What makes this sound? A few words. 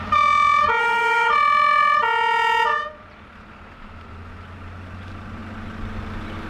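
fire engine siren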